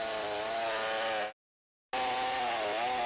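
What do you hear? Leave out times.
Two-stroke chainsaw mounted in a chainsaw mill, running at high revs under load as it rips lengthwise through a big log to cut a slab.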